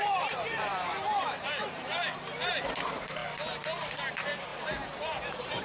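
Indistinct overlapping voices of players and people along a football sideline, with a quick run of about six sharp clicks a little past halfway, over a steady high-pitched whine.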